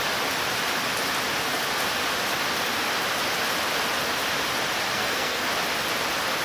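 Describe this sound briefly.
Heavy rain falling in a steady downpour, an even hiss that does not rise or fall.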